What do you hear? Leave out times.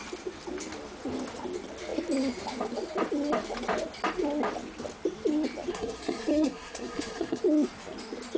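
White domestic pigeons cooing, a steady run of low coos one after another, with scattered sharp clicks among them.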